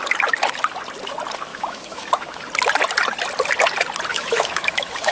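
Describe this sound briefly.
Water trickling and splashing gently: a steady run of small, irregular drips and plinks.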